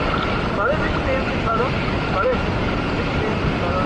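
Steady wind and water noise at the shore, with a few short, faint snatches of a voice.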